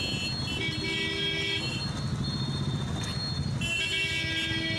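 Motorcycle horns honking over the steady running of a pack of motorcycle engines. Two long blasts, each about a second long, come about a second in and again near four seconds in.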